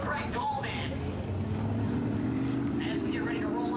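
An engine running with a steady low rumble, its pitch slowly rising over the last couple of seconds. People's voices talk over it now and then.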